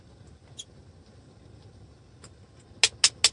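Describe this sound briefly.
Coffee beans and small coffee gear being handled by hand: bursts of rattling and scraping.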